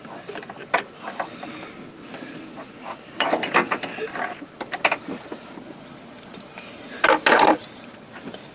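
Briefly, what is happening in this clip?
Metal hand tools clinking and clattering.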